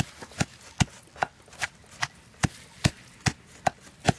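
Stone pestle pounding garlic cloves and chopped green herbs in a stone mortar, a steady knock about two and a half times a second.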